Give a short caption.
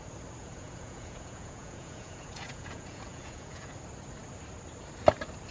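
A hoe scraping and pushing loose soil.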